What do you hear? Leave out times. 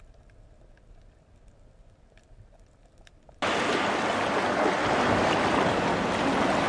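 Muffled underwater ambience from a camera held below the surface, with faint scattered clicks and two brief low rumbles.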